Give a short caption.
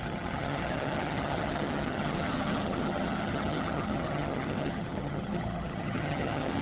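Komatsu WB140 backhoe loader's diesel engine running and revving up and down as the front loader bucket is raised and tipped and the machine drives over gravel.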